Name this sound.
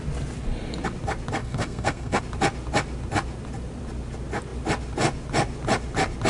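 pen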